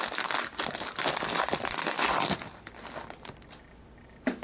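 Plastic wrapper of a 2011-12 SP Authentic hockey card pack being torn open and crinkled for about three seconds, then quieter rustling with one short click near the end.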